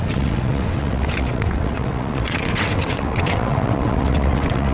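A black cat licking and smacking at a lickable paste treat squeezed from a tube, heard as a scatter of small wet clicks, thickest a few seconds in, over a steady low rumble.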